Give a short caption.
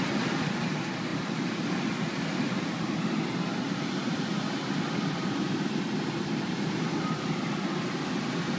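Steady rush of airflow inside the cockpit of an SZD-50-3 Puchacz two-seat glider climbing on aerotow, an even, unbroken noise with a low drone under it.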